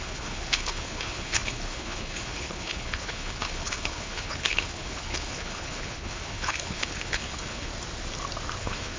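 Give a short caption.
A person faintly chewing and biting beef bulgogi gimbap (rice and seaweed roll with crunchy vegetables, egg and beef) close to the microphone: soft, irregular crunches and small mouth clicks.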